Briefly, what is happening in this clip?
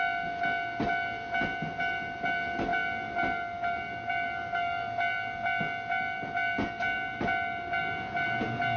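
Japanese railroad crossing warning bell ringing steadily in a fast repeating pattern, while a Kintetsu Hinotori limited express train runs through the crossing with many sharp wheel clicks over the rail joints.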